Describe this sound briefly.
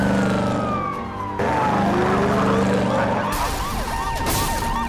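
Police sirens wailing, with slow overlapping rises and falls in pitch over a steady low engine drone.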